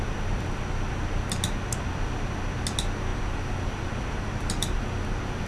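Computer mouse clicking in quick groups of two to four, a group about every one and a half seconds, over a steady faint background hum.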